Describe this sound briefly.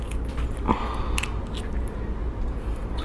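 Close-up eating sounds of a lobster being eaten by hand.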